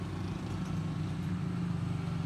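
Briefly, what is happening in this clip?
Crawler excavator's diesel engine running steadily.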